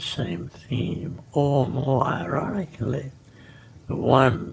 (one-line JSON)
{"title": "University of Kwa-ZuluNatal, CCS, South Africa - the late Dennis Brutus speaks truth to South African history...", "date": "2009-02-05 15:30:00", "description": "the late Dennis Brutus, poet, activist, freedom fighter talks about the challenges of memory and history in South Africa. the recording was made in Dennis' office at the Centre for Civil Society where Dennis was active as Honorary Professor at the time. The recording was made in the context of the Durban Sings project and is also part of its collection.\nlisten to the entire interview with Dennis here:", "latitude": "-29.87", "longitude": "30.98", "altitude": "145", "timezone": "Africa/Johannesburg"}